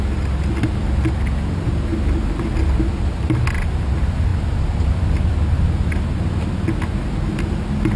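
Chipmunks shucking dried corn: scattered small clicks and taps of kernels being worked, the sharpest near the middle and another near the end, over a steady low rumble.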